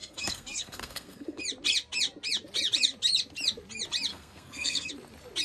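Small birds chirping shrilly in quick runs of short repeated notes, the loudest sound, over faint pigeon cooing and the flutter of pigeons in a wire cage as a hand reaches in among them. A single sharp click comes about a second in.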